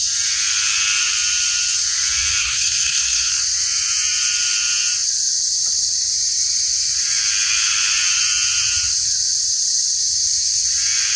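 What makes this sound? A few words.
frog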